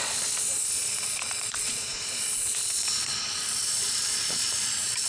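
A helicopter flying, a steady whine over a hum, with a few faint clicks about one and a half seconds in.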